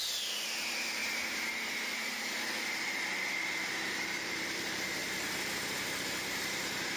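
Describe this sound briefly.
2012 Cummins ISX15 inline-six diesel engine running on a test stand, with a steady high turbocharger whine.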